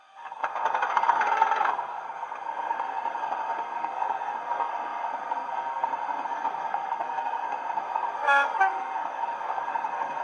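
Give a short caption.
Sound decoder of a Bachmann Class 37 model diesel locomotive, played through a pair of small megabass speakers.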